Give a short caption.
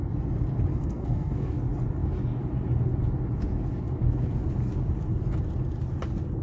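Car driving, heard from inside the cabin: a steady low rumble of engine and road noise.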